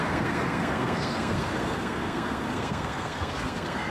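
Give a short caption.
Steady outdoor road-traffic noise, with a few short high bird chirps over it.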